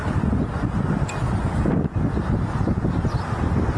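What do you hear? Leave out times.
Wind buffeting the microphone: a steady low rumble with a few faint ticks.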